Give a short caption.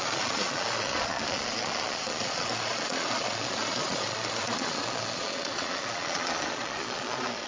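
G-gauge model passenger train rolling along the track: a steady low hum and running rumble, with sharp clicks of the wheels over the rail joints, louder as the cars pass close.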